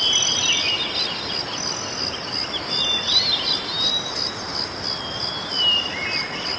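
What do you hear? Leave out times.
Steady insect chirping, a high pulsing trill.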